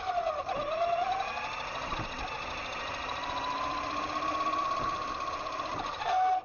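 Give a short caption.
Axial Yeti XL RC truck's electric motor and drivetrain whining, the pitch rising and falling again and again with the throttle.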